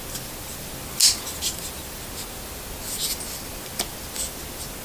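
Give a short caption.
Blades of a vintage Solingen pocket knife snapping shut against the backspring.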